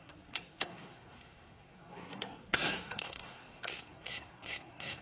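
Socket ratchet clicking as it loosens the 10 mm bolt on the turbocharger's oil feed line: a few separate clicks, then steady ratcheting strokes about two or three a second from about four seconds in.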